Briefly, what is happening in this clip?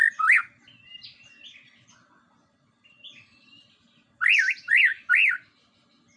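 White-rumped shama singing.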